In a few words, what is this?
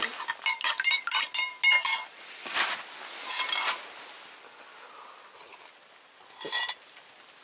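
spoon and mug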